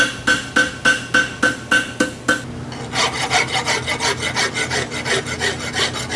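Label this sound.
hammer on anvil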